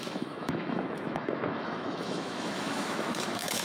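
Ground fountain firework spraying sparks: a steady crackling hiss with scattered sharp pops, growing louder and harsher near the end.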